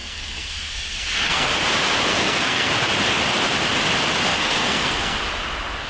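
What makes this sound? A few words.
surf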